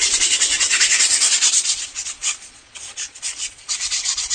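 Hand sanding a carved hardwood spatula with fine-grit sandpaper: quick back-and-forth scratchy strokes of paper on wood, with a short break in the middle before the strokes resume.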